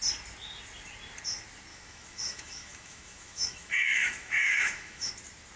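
Eurasian magpie giving two harsh calls in quick succession, about half a second apart, some three and a half seconds in.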